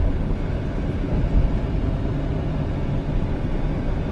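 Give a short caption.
Steady low rumble of a car's engine and tyres, heard from inside the cabin while driving.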